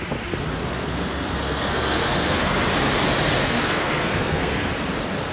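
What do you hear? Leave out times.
Vehicles driving through deep floodwater, their tyres throwing up a rushing hiss of water.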